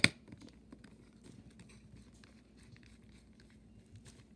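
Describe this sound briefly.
Small precision screwdriver clicking and scraping in the screws of a plastic toy train tender chassis, with irregular sharp clicks as the screwdriver and parts are handled, over a faint low hum.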